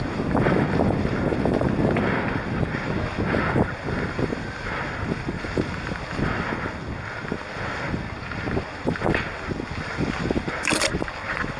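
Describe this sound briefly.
Electric mountain bike riding a forest trail over dry leaves and twigs: a steady rolling, rustling noise full of small knocks and rattles from the bike.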